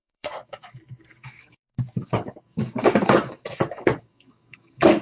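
Trading-card box and packaging being handled and opened: irregular rustling, crinkling and scraping, loudest about three seconds in and again near the end.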